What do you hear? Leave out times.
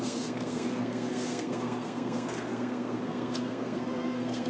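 Hands rubbing and pressing a sheet of patterned scrapbook paper flat onto glued cardstock: a soft, continuous papery rubbing with a few light ticks of paper handling, over a steady low hum.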